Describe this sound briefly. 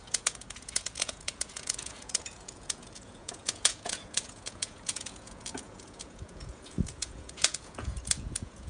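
Kitchen knife cutting raw pork into chunks on a wooden chopping board.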